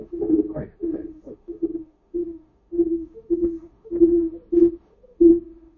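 Choppy, garbled speech coming back over a video-call link, each burst carrying the same low ringing note. This is audio feedback through a computer monitor's built-in speaker and microphone.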